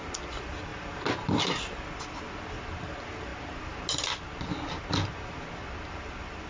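Several sharp clicks and taps of small hard objects being handled and set down on a desk. The loudest comes a little over a second in, with a quick cluster about four seconds in and another tap about five seconds in.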